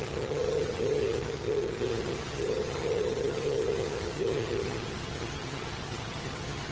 Soundscapes > Nature
Two forest birds intercommunicate from a distance close to a motorway on a hot humid summer afternoon just outside Dalstorp Sweden. Original field-recording.